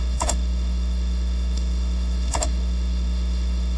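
Two quick double clicks of a computer mouse, about two seconds apart, over a steady low hum.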